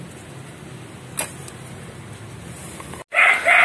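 Two short dog barks in quick succession near the end, over a quiet background with a single faint click earlier on.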